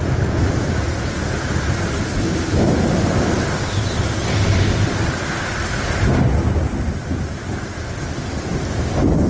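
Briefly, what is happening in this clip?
Heavy thunderstorm rain pouring steadily.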